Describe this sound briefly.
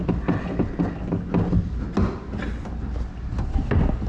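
A Phillips screwdriver and hands working at a plastic RV door window frame: scattered light clicks, taps and rubbing.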